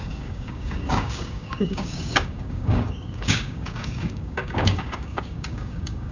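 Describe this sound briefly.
Scattered light clicks and knocks of an iPad being handled into a metal tablet kiosk enclosure and its faceplate being fitted over it.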